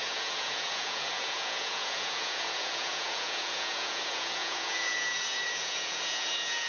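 Portable table saw running steadily while a thin 1/4-inch birch panel is fed through and ripped; a faint higher whine joins in about five seconds in.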